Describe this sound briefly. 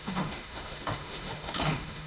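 Plastic slotted spatula scraping and tapping against a stainless steel pot while scrambling eggs: light, irregular clicks and knocks.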